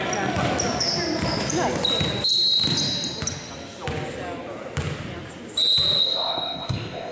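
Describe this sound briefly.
Indoor basketball game on a hardwood gym floor: voices calling out, a ball being dribbled, and sneakers giving short high squeaks, all echoing in the hall.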